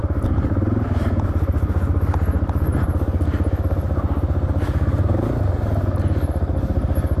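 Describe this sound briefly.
Suzuki DR-Z400S single-cylinder four-stroke engine running under way, its revs rising and falling with the throttle as the bike climbs a rocky trail. Scattered scrapes, clicks and knocks from the bike going over rocks.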